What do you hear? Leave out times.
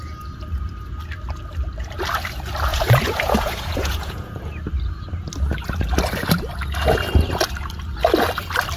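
Shallow water splashing and sloshing as a child wades through it and grabs at fish with his hands, in uneven bursts of small splashes.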